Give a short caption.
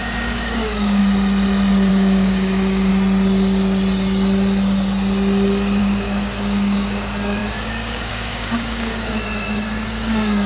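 Handheld concrete vibrator running, its head pushed into fresh concrete in the footing wall forms to settle it: a loud, steady, motor hum.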